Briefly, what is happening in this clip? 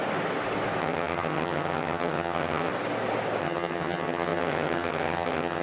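Steady rushing of aquarium water circulation, like a filter's outflow.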